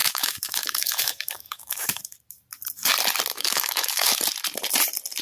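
Foil Pokémon card booster pack wrapper crinkling and tearing open in the hands: a dense run of crackles, with a short lull and then the loudest tearing about two and a half seconds in.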